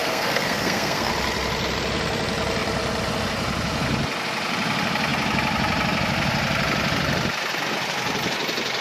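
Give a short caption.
Vintage farm tractors driving past one after another at low speed, their engines running. The low engine sound swells and fades as each tractor goes by.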